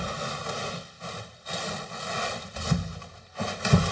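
A heavy 1975 Suzuki GT500 two-stroke twin engine being shifted on a steel workbench onto wooden support blocks: scraping, then several knocks in the second half, the loudest about four seconds in.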